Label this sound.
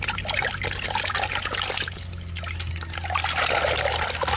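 water splash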